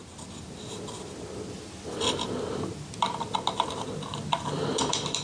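Light clicking and scraping of small metal parts being handled: aluminium spacers and screws being fitted to a motorcycle tail-tidy bracket, with a quicker run of clicks in the second half.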